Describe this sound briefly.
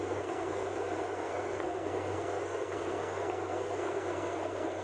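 Borewell drilling rig running, a loud, steady machine noise with a constant low hum.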